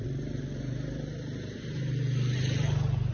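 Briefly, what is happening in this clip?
Motorcycle engine passing close by on a dirt road.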